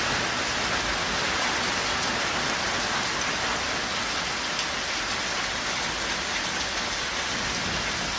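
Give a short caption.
Heavy thunderstorm downpour: rain pouring steadily onto paving and garden plants, with water already pooling.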